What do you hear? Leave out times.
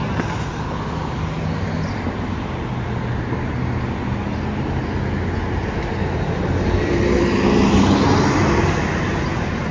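City traffic with MTA transit buses passing at an intersection.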